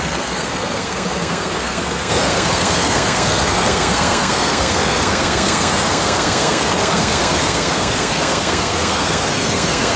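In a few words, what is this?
waterfall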